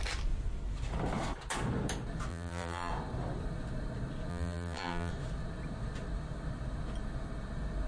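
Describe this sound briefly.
Kitchen preparation sounds over a steady low hum: salt sprinkled and pepper ground onto isaki fillets, with scattered sharp clicks and taps and a few louder knocks.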